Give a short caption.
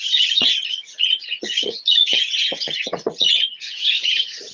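Budgerigars chattering and chirping almost without pause.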